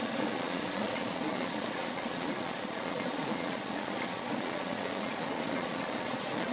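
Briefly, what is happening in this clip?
Horizontal flow-wrapping (pillow-pack) machine running steadily as sachets feed through it: a continuous, even mechanical noise from its drive and sealing mechanism.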